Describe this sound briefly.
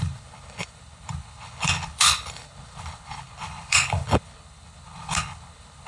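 Kitchen knife cutting through a crumbly bubble bar and striking the cutting board.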